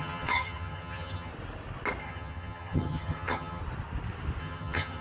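A long steel bar struck down onto the head of a concrete pile four times, about a second and a half apart. Each blow is a sharp metallic clink with a short ring.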